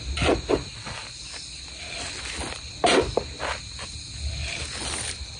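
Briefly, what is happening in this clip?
Footsteps in rubber boots on loose, freshly tilled soil, with a steady high insect trill behind.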